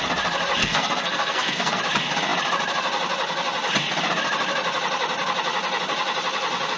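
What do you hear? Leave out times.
A 1974 Ford F-350's 390 V8 cranking and firing, a steady, fast, even churning: an engine that has not run in years being brought back to life.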